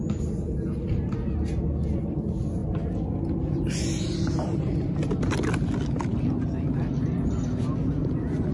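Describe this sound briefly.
Steady low rumble and a few short knocks from a phone microphone being carried and swung while walking, with indistinct voices in the background.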